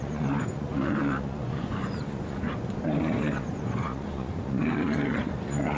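Dogs play-growling in rough, low bouts of about a second each while wrestling, four or so bouts.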